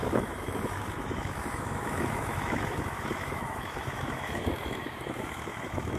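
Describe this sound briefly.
UTB Universal tractor's diesel engine running steadily.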